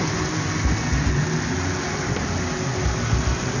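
Heavy rain falling with a steady hiss, mixed with car traffic on the wet street: engines running and tyres on the water, with a pickup passing close at the start.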